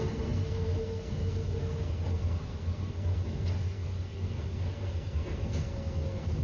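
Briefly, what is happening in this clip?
Hakone Tozan Railway electric train running down its steep mountain line: a steady low rumble with scattered rail clicks.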